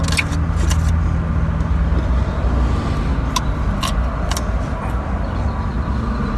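Steady low rumble of a car idling, heard from inside the cabin. A few short crunches of a carrot stick being bitten and chewed come about half a second in and again around the middle.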